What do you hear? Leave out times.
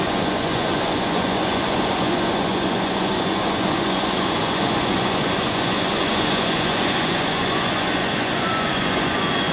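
Jet airliner taxiing, its turbofan engines giving a steady rushing noise with a thin high whine held over it.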